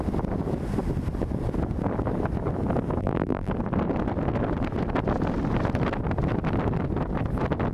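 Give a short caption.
Strong wind blowing straight onto a phone's microphone: a steady, loud, low rumble that flutters constantly with the gusts.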